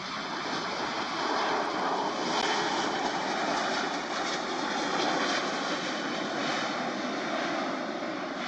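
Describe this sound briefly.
Airbus A350-900 airliner on its landing rollout, its Rolls-Royce Trent XWB jet engines loud.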